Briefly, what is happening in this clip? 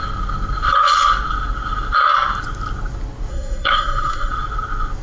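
Ghost box (spirit box) scanning through radio frequencies.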